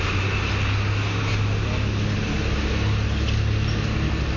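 A motor vehicle engine running with a steady low hum over street noise, with a couple of faint clicks near the end.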